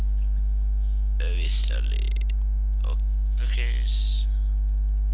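Steady electrical mains hum in the recording: a loud, unbroken low buzz with a ladder of evenly spaced overtones above it.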